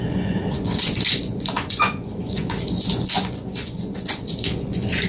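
Tacky packing-tape adhesive on the vacuum's rubber hose crackling and peeling as fingers handle it: an irregular run of small sharp crackles and clicks.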